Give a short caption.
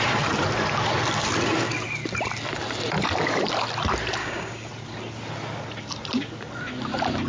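Water sloshing against a small fishing boat's hull, with a few scattered sharp knocks and clicks.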